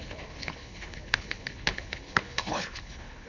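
A men's hammer throw through its turns: a few sharp taps that come slightly quicker each time, then a short falling cry about two and a half seconds in, near the release.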